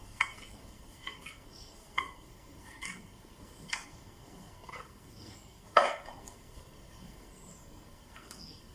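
Wooden connecting arm being screwed by hand onto a screw and nut in a wooden table base: a series of light clicks and knocks, about one a second, as the arm is turned, with one louder knock about five and a half seconds in.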